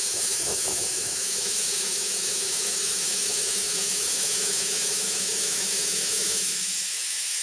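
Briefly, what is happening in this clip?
Steady hiss of escaping steam from a standing narrow-gauge Darjeeling Himalayan Railway steam locomotive.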